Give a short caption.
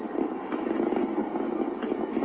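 A city-wide barrage of New Year's midnight fireworks: a dense, steady wash of many overlapping pops and crackles with no single bang standing out.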